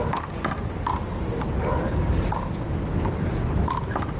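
Handball rally: a small rubber ball slapped by bare hands and smacking off the wall, a string of sharp slaps at irregular intervals, two close together near the end, over a steady low background rumble.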